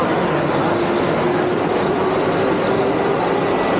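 Steady din of a busy airport terminal hall: indistinct crowd voices and machinery hum at an even level, with a faint held tone.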